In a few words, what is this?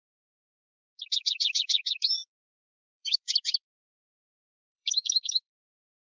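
finch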